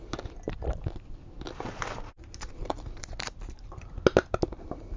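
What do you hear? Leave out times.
Close-miked eating sounds: repeated bites, crunching and chewing of food.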